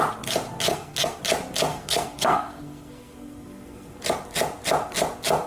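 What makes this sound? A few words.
knife chopping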